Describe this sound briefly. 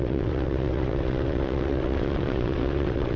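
Motorcycle engine running at a steady cruising speed, its note holding an even pitch, under wind and road rush. A few brief swells of rushing noise rise and fall along the way.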